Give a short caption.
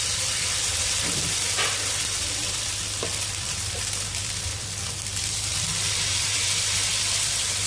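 Semolina and potato batter sizzling as it is spooned in rounds onto a hot nonstick tawa with mustard seeds and curry leaves: a steady frying hiss, with a couple of faint clicks.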